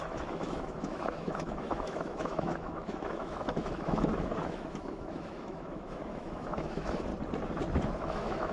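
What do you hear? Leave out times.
Wind buffeting the microphone of a handlebar-mounted camera as a Trax e-bike rides over a rocky dirt trail, with tyre noise on loose stones and frequent small clicks and rattles from the bike.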